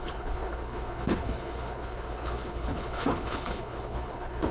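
A cardboard tumbler box being handled as a tumbler is worked out of it: three short knocks, the loudest a little past the middle, and a brief sliding scrape of cardboard.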